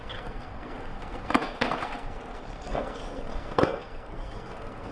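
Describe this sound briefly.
Skateboard rolling on smooth concrete, with several sharp clacks of the deck and wheels striking the ground and a ledge.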